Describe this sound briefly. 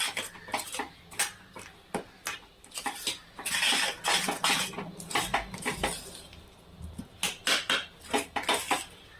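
Metal spoon scraping and clinking against a stainless steel pan, stirring a thick sesame, peanut and jaggery mixture in quick, irregular strokes.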